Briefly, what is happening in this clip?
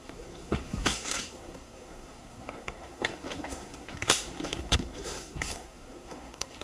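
Kitchenware being handled: scattered light clicks and knocks.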